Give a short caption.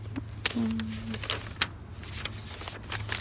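Paper rustling and small handling clicks as a sheet is shuffled.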